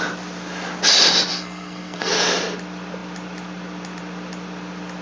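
A man's breath, a short sharp nasal breath about a second in and a softer breath about a second later, over a steady low electrical hum. A few faint clicks follow in the second half.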